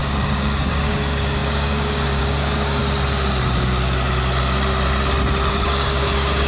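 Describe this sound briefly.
Kubota farm tractor's diesel engine running steadily under load as it pulls a rotary tiller through a flooded rice paddy.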